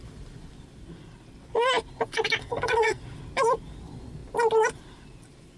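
A series of about five short, loud animal calls with a wavering pitch, between about two and five seconds in.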